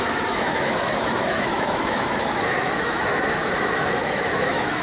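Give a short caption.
Gas torch fed from a propane cylinder burning with a steady hiss, singeing a plucked goose.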